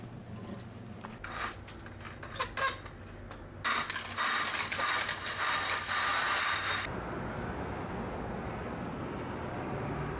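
Vertical window blinds being drawn back: a few scattered clicks, then a loud clattering rattle of the slats and track that lasts about three seconds and stops suddenly.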